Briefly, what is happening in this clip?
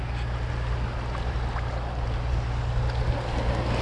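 Wind rumbling on the microphone over surf washing around the anglers' legs.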